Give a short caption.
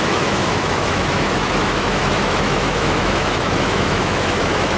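Steady rushing noise of a river tour boat under way: water and wind noise with a low, even hum beneath.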